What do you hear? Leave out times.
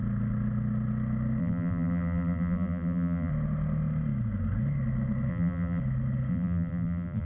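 KTM Duke 390's single-cylinder engine running steadily while riding, its pitch drifting gently up and down with the throttle.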